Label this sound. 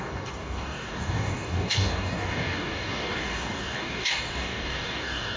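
woodpecker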